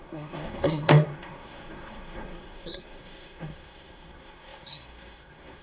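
Hotpoint-Ariston refrigerator's door-open alarm giving a short high beep about every two seconds, sounding because the fridge door is standing open. A knock about a second in is the loudest sound.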